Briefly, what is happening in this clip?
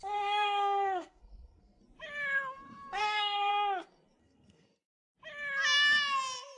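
Domestic cats meowing.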